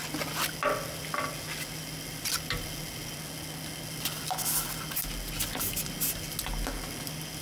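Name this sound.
water tap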